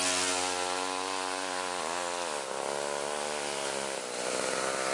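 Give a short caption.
McCulloch MC-92 two-stroke kart racing engine running at high revs under way.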